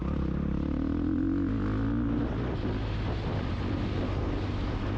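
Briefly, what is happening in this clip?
Motocross bike engine heard close up from an onboard GoPro during a race, revving up and down repeatedly.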